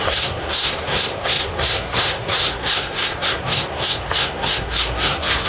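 A cloth wiping back and forth over leather in quick even strokes, about three a second, faint: rubbing at a dried stain to see whether it will fade.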